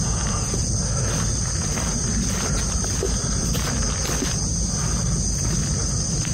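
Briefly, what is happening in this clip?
A steady, high-pitched insect chorus, with low wind rumble and a few faint footsteps on stone paving.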